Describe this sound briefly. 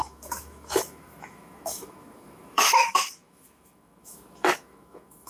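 Empty plastic Play-Doh tubs clacking against each other and the plastic high-chair tray as they are stacked, nested and pulled apart.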